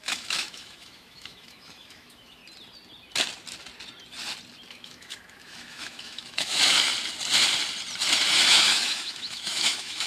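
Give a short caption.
Dry leaf litter, twigs and branches rustling and crackling in irregular bursts as a person pushes through undergrowth and gathers sticks from the forest floor, with a few sharp snaps.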